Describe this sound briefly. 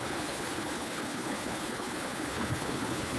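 Heavy tropical downpour, a steady dense hiss of rain, with water streaming off the roof eave.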